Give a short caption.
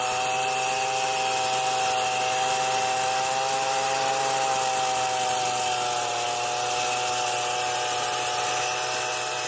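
Two-stroke chainsaw engine running at high revs, driving an angle-grinder attachment grinding metal. The engine note holds steady with slight wavers in pitch as the disc is loaded, over a continuous hissing grind.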